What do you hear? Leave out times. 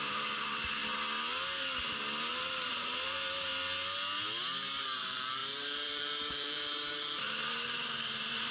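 Polaris Indy snowmobile's two-stroke engine running under way, its pitch rising and falling with the throttle.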